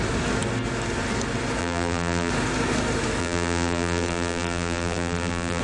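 Steady construction-site machinery noise: an engine running under a loud, even hiss, with a few light clicks.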